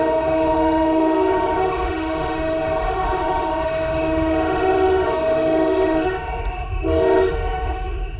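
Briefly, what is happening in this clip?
Canadian Pacific locomotive's multi-chime air horn sounding as the train approaches.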